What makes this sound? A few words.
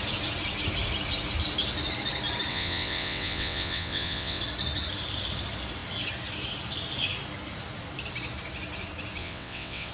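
birds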